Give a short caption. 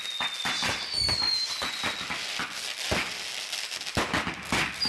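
A fireworks barrage.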